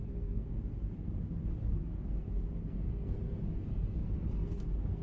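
Airliner cabin noise while the plane rolls on the ground after landing: a loud, steady rumble of engines and wheels with a constant hum running through it.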